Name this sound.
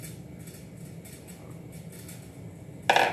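bowl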